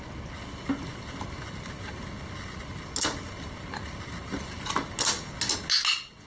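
Push-button treat-dispensing toy being worked by a small dog's paw and nose: a scatter of sharp clicks and taps, with the loudest two coming close together near the end.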